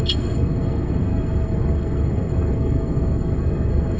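Steady low hum inside a car cabin with a faint steady tone. One short click about a third of a second in, as a finger taps the diagnostic scanner's touchscreen.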